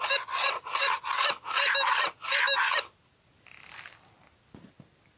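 Dirt rattling in a plastic scoop as it is swept back and forth over a Minelab Gold Monster metal detector's coil, about three passes a second. Each pass sets off a warbling signal tone from the detector that rises and falls, meaning the gold target is in the scoop. The passes stop about three seconds in.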